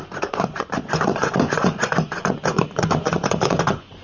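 Rapid, irregular plastic clicking, several clicks a second, as the Hello Kitty figure on a McDonald's Hello Kitty milkshake toy is pressed and its mechanism worked.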